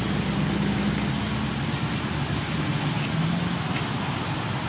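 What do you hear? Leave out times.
Steady low background rumble of outdoor ambience, like distant traffic, with a few faint ticks.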